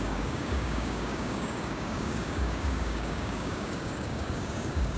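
Wind buffeting the microphone: a steady rush of noise with irregular low rumbles.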